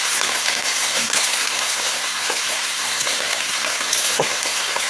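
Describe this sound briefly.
A knife digging and scraping in forest soil and leaf litter, with scattered small clicks and crackles over a faint hiss.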